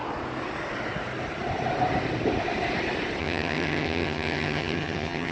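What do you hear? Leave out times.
Regional double-deck passenger train passing along the tracks below, a steady rushing rumble, with wind on the microphone.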